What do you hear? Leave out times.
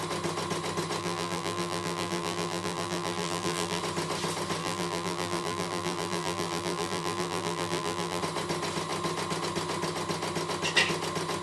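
CNY E900 computerized embroidery machine stitching a design, its needle running at a fast, even rhythm over a steady motor hum.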